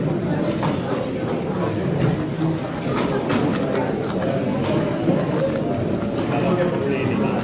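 X-Man Galaxy v2 Megaminx being turned fast in a speedsolve: frequent short plastic clicks and clacks from its turning faces, over steady chatter of many voices in the hall.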